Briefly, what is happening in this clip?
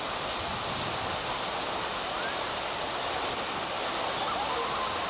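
Fountain jets splashing steadily into a large pool, a constant rushing of falling water.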